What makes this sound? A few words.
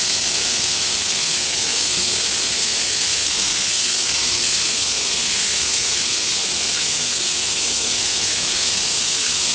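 running water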